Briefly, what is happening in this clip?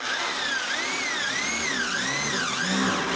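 Electric hand drill boring into metal, its motor whine rising and falling in pitch as the bit bites.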